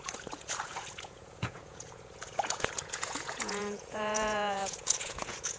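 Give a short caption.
A hooked fish splashing at the surface as it is reeled to the boat.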